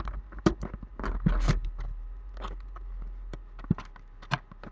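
Hands working at a sealed cardboard trading-card box, fingers scraping and tapping on the cardboard in irregular clicks and short rustles while trying to get the sealed lid open.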